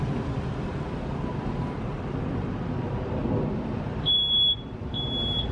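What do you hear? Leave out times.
A heavy vehicle's engine running with a steady low rumble.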